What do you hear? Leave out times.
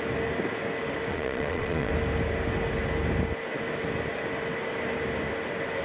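Ship's engine running steadily under way: a constant hum with a steady mid-pitched whine, over a low rumble that swells and fades.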